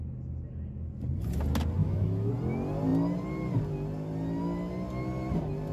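Supercharged V8 at wide-open throttle in a drag-race pass. A low steady rumble gives way about a second in to hard acceleration, the pitch climbing with a whine above it. The pitch drops sharply at an upshift about halfway through and again near the end.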